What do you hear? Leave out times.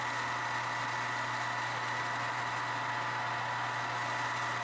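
Metal lathe running steadily with a constant pitched hum, taking a roughing facing cut.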